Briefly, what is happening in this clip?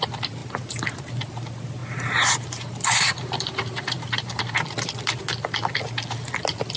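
Close-miked eating of jjajangmyeon (black bean sauce noodles).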